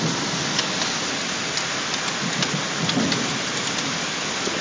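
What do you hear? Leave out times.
Heavy rain pouring steadily.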